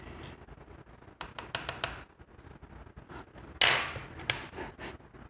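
Small metal clicks and taps as tweezers work a key pin out of a brass padlock plug and set it in a pin tray. A scattered run of light clicks comes about one to one and a half seconds in, and the loudest click, with a short scrape, about three and a half seconds in.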